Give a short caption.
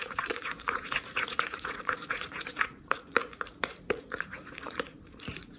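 Wooden stick stirring and pressing a wet mass of water-soaked wafer paper (rice paper) in a small bowl: faint, wet squelching with many small crackling clicks. The paper is being worked into an edible glue.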